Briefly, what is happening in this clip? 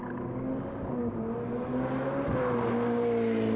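Ferrari 488 GTB's twin-turbocharged V8 accelerating hard.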